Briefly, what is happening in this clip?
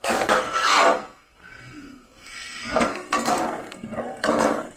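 A slotted spatula stirring peanuts as they roast in a little hot oil in a pan: about a dozen uneven scraping strokes against the pan, with the nuts rattling, over a faint steady background.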